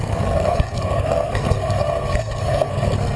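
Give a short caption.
Steady rush of wind and road noise from a bicycle riding along a paved path, with freeway traffic mixed in.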